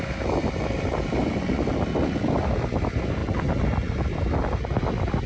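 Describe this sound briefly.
Ransomes diesel finish mower's engine running as the mower drives across gravel, with heavy wind buffeting on the microphone.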